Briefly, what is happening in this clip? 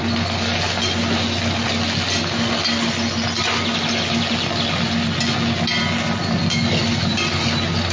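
Cooking in a metal pan: food frying while a spoon stirs and knocks against the pan now and then, over a steady low hum.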